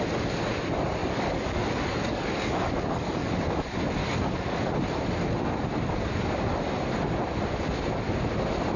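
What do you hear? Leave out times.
Heavy thunderstorm rain pouring down in gusting wind.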